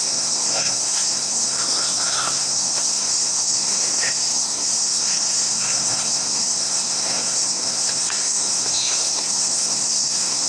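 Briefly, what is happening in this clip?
A dense insect chorus: one steady, high-pitched drone that never breaks.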